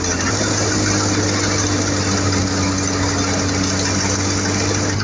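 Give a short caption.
Tractor-driven wheat thresher running steadily: the tractor engine's drone under the whirring hum and rattle of the threshing drum. The hum wavers a little in pitch.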